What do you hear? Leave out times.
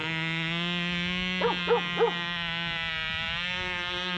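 Cox model helicopter's small glow-fuel engine running steadily at a high whine, while a dog barks over it.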